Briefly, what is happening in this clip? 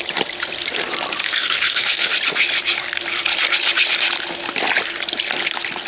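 Water from a hose pouring and splashing over a muddy pottery vessel held in the stream, while a stiff bristle brush scrubs the mud off.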